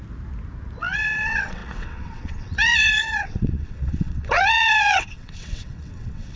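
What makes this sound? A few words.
cat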